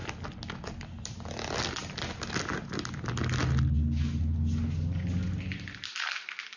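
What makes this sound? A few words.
food preparation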